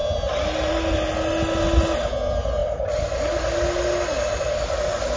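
Huina 1593 RC excavator's electric motors whining steadily as it lifts and swings a loaded bucket. A second, lower motor tone joins for about a second and a half, then again for about a second, and a small knock is heard about 2 s in.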